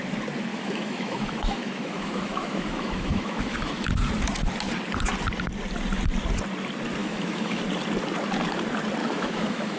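Shallow mountain creek running over rocks, a steady trickling rush of water. A run of sharp knocks and clicks comes about three and a half to six and a half seconds in.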